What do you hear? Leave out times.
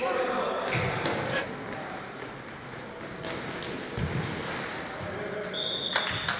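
Futsal match sounds in a large sports hall: players' voices calling out and the thuds of the ball being kicked.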